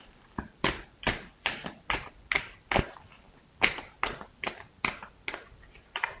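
A deck of oracle cards shuffled by hand: a faint run of soft taps and slaps as packets of cards drop onto one another, about two to three a second, pausing briefly about halfway through.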